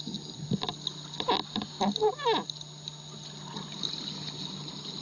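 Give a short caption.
Underwater sound of a scuba diver breathing.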